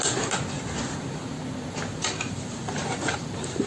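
Handling noise from a Mamiya C33 twin-lens reflex camera being turned over in the hands: about five short clicks and knocks at irregular times, the sharpest about a quarter of a second in.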